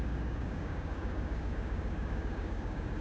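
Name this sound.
boat engine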